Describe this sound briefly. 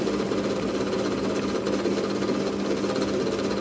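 A few light knocks.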